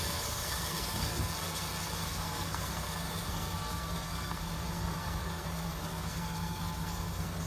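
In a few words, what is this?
truck engine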